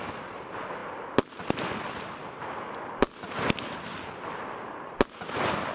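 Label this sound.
fireworks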